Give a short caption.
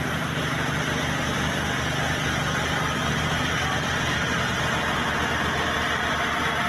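Road traffic.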